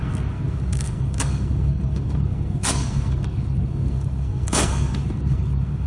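Short crackling and rustling as a thin gray strip is lifted and pulled loose inside an opened LCD projector, heard as four brief crackles, the loudest about two and a half and four and a half seconds in, over a steady low hum.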